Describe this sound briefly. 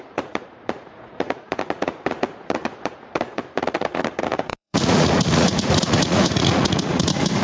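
Fireworks crackling and banging.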